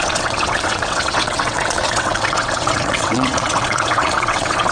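Chicken and mixed vegetable curry simmering in the pan: a steady bubbling hiss with fine crackles and a low hum underneath.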